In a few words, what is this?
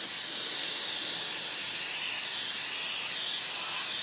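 spray paint can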